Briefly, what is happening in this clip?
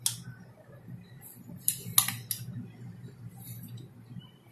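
Kitchen knife cutting through thick rolled dough and tapping and scraping on a wooden chopping board, in a few scattered sharp clicks.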